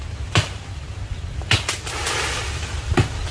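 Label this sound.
blade chopping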